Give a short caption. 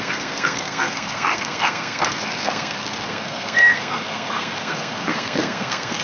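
A boxer and a small white dog chasing each other on grass: scattered soft thumps and patters of running paws.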